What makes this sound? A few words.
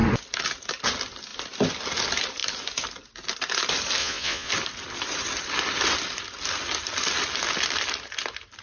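plastic bag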